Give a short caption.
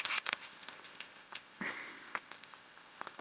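Cat scuffling with a rabbit-fur toy on carpet: irregular soft rustles and small scratchy clicks as it grabs, kicks and bites the toy.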